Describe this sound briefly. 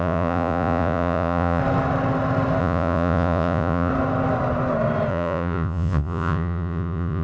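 Electric jet drive of a homemade jet kayak running with a steady whine over rushing water.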